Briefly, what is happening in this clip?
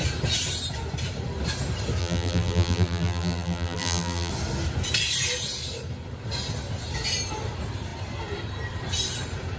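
Freight cars of a Norfolk Southern train rolling past close by: a steady low rumble of wheels on rail, with brief high-pitched wheel squeals now and then.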